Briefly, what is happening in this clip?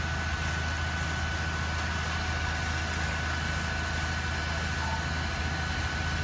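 Fire engine's diesel engine running steadily with a low hum, and a steady high-pitched whine on top of it.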